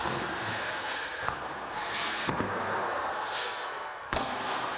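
Radio-controlled monster truck crashing and tumbling on a hard floor: about three sharp knocks, the last and loudest near the end, over steady noise from its motor and tyres.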